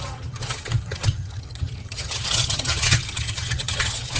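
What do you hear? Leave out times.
Foil trading-card pack wrappers being torn open and crinkled by hand.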